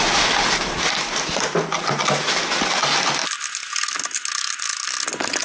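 Kitchen knife chopping bacon on a white cutting board: an irregular run of quick taps and clicks as the blade cuts through and strikes the board.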